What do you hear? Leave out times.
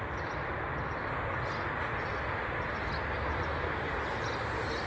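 Steady low outdoor rumble, like distant traffic, with faint irregular clicks of cats chewing food.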